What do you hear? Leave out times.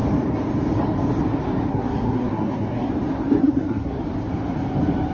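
Singapore MRT train in motion, heard from on board: a steady rumble of wheels and running noise.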